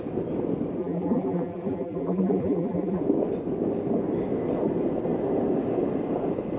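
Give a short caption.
Loud, steady wind rushing over the microphone of a camera mounted on a flying hang glider's wing.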